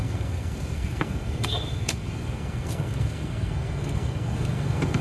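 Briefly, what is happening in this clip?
Steady low rumble of street traffic, with a few sharp knocks as a cleaver strikes and shaves the husk of a green coconut.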